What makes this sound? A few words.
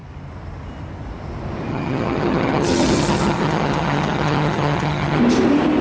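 traffic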